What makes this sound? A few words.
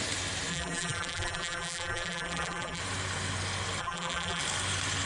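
sizzling food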